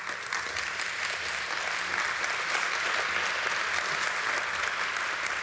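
Audience applauding: a dense, steady wash of many hands clapping.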